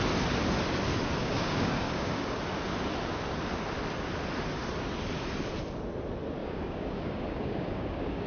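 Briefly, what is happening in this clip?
Waves washing on the shore with wind buffeting the microphone, a steady rushing noise.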